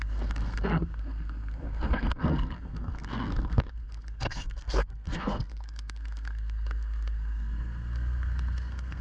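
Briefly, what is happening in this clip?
A steady low rumble on a small dive boat's open deck in wind and rain, with scattered knocks and clatter of gear.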